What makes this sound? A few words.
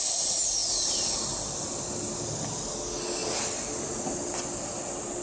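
espresso maker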